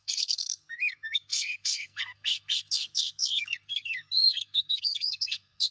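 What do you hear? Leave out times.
Oriental magpie-robin singing.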